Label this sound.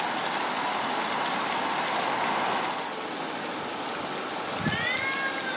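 rain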